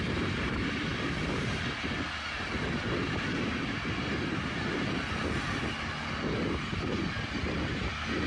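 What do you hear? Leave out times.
Steady low rumble of a fishing trawler's engine with wind gusting on the microphone.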